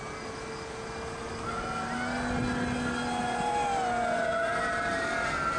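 Electric motor and propeller of an E-flite Cessna 150 radio-controlled model plane whining as it flies a pass overhead, growing louder toward about five seconds in, then easing off, its pitch bending slightly as it goes by.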